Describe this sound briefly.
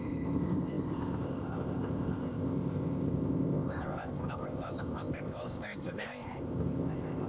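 A small steel roller coaster train running steadily along its track, with wind rushing over the ride-mounted camera's microphone as a continuous loud rumble.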